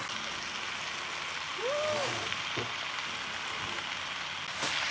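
Food sizzling steadily in a frying pan, with a short rising-and-falling tone about two seconds in; the sizzle gets louder near the end.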